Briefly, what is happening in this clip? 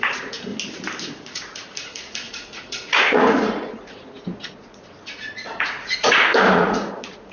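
A Russian pyramid billiard shot: the cue strikes.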